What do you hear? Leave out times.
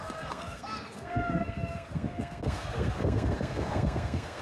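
Voices of people nearby talking and calling out, with wind rumbling on the microphone.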